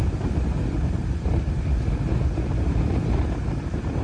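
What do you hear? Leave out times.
Strong, gusty wind of tropical-storm force buffeting the microphone in a heavy low rumble that swells and eases with the gusts.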